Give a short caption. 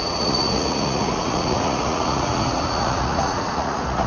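Passenger train hauled by a Czechoslovak E 499.0 electric locomotive rolling past on the station track and slowing to a stop.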